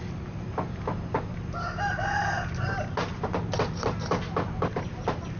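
A rooster crows once, briefly, about one and a half seconds in. After it comes a quick run of sharp clinks and scrapes as a metal spoon works in ceramic bowls, scooping out fried garlic and seasoning.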